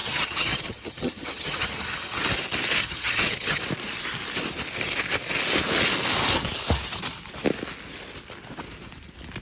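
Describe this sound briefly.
Paper packaging and a shopping bag rustling and crinkling as they are handled and unpacked.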